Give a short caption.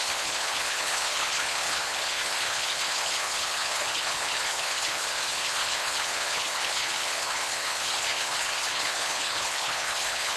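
Heavy rain falling on rock, a steady, even hiss with no single drops or pauses standing out.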